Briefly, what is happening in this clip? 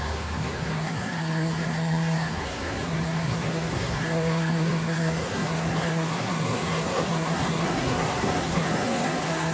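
Chiltern Railways Class 168 Clubman diesel multiple unit, its underfloor diesel engines droning steadily as the unit moves along the platform.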